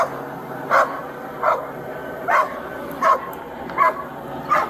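A dog barking repeatedly: seven short barks at an even pace, about one every three-quarters of a second.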